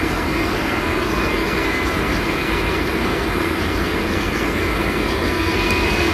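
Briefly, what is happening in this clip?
Boeing 757's twin jet engines running steadily as the airliner rolls along the runway after landing.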